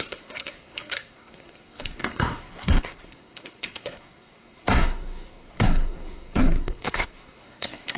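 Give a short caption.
Irregular clicks and knocks of LEGO bricks being handled with steel tweezers and pressed onto a small plastic model car, with several heavier thumps against the tabletop.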